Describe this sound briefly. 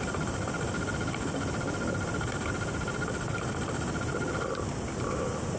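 Underwater sound picked up by a submerged camera.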